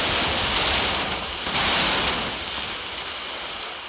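High-rise building collapsing in an explosive implosion: a dense roar of falling concrete and debris that surges again about two seconds in, then slowly dies away.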